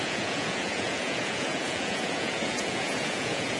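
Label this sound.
crowd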